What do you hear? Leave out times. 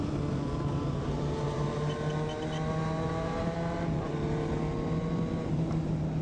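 Motorcycle engine heard from on board at road speed, with wind rushing over the microphone.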